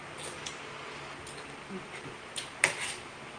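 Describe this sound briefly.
Eating at a table.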